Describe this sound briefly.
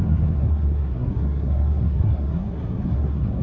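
Mercedes-Benz OC500LE city bus under way with its six-cylinder turbocharged CNG engine, heard from inside the passenger cabin as a steady low rumble mixed with road noise.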